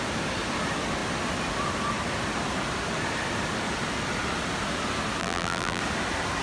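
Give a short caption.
Steady rushing noise of an indoor waterpark's running water, with faint voices in the background.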